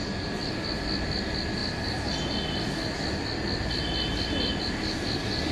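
Crickets chirping in a fast, even pulsing rhythm, with a second, lower trill joining briefly twice, over a low steady rumble.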